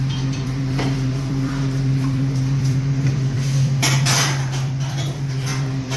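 A steady low hum with a few sharp knocks and clatters over it, a cluster of them about three to four seconds in.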